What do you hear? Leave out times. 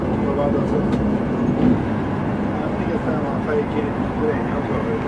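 Steady rumble and rush of a high-speed train running at speed, heard from inside the passenger carriage, with faint voices of other passengers.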